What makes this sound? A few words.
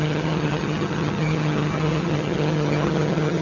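combine harvester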